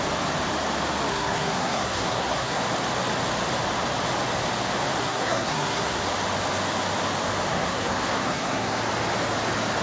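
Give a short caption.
Mountain stream rushing over boulders: a steady, unbroken rush of water.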